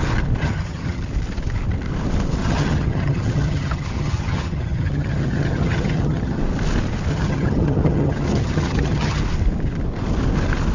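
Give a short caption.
Wind buffeting the microphone of a camera carried by a skier going downhill, a steady low rumble.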